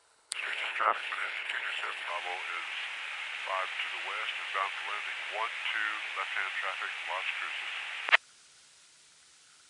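A voice transmission over the aircraft radio, heard narrow and tinny through the headset audio, lasting about eight seconds. A sharp click sounds as it keys on about half a second in, and another as it cuts off near the end.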